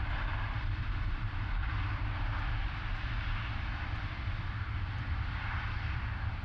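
Boeing 747-400's four jet engines at takeoff power as the airliner rotates and lifts off: a steady roar with a deep rumble underneath.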